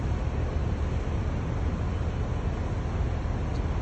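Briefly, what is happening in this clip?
Buses running at a bus interchange.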